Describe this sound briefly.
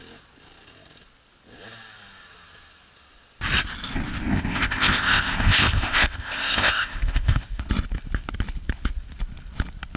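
Dirt bike on a night trail.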